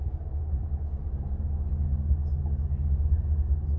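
Approaching commuter train: a steady low engine hum comes in about a second in, over a heavy low rumble.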